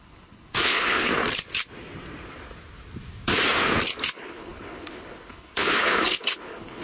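Three gunshots, about two and a half seconds apart, each followed by a loud rolling echo of just under a second that ends in one or two sharper cracks.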